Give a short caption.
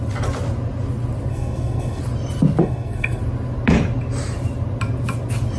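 A steel upper control arm and a wooden board being handled and set down on a workbench.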